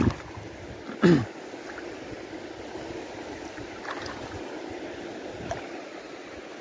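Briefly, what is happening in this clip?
Shallow seawater sloshing as someone wades through it.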